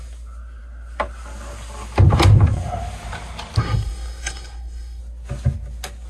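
Small wooden cupboard doors being opened and shut by hand: a few light knocks and clicks, with one heavier clunk a little over two seconds in.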